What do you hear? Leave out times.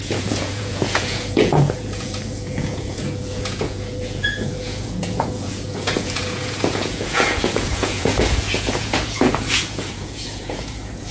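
Chess pieces being picked up and set down on the boards: a few short knocks.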